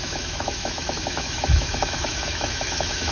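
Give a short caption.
Plantain turon deep-frying in a stainless steel pot of oil, the oil sizzling steadily, with occasional sharp clicks of metal tongs against the pot.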